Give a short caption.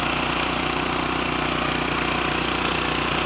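Orec HR800 walk-behind flail mower running steadily under load, its small petrol engine and flail rotor chopping through tall grass.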